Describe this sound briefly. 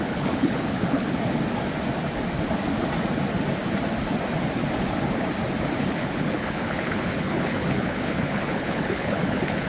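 Steady rushing outdoor noise, like running water or wind, with a few faint sharp crackles.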